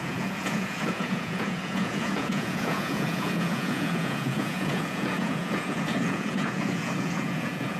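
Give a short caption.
Steam-hauled passenger train of vintage carriages running past and drawing away, its wheels clattering over the rail joints. The sound fades steadily as the train recedes.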